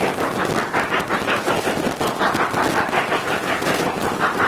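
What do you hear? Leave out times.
A double-header of narrow-gauge Baldwin 2-8-2 Mikado steam locomotives chuffing rapidly, their exhaust beats running together into a fast rhythm.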